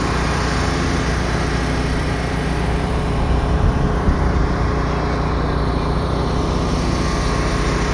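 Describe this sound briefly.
A small engine running steadily.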